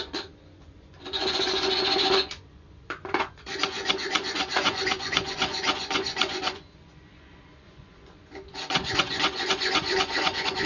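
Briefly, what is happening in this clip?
Hacksaw cutting through a threaded steel pipe clamped in a bench vise.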